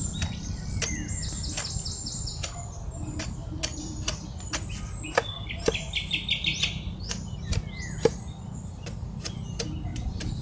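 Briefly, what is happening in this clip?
Machete blade chopping and paring at the corm of a lakatan banana sucker.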